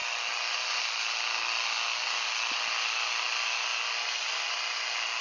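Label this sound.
epilator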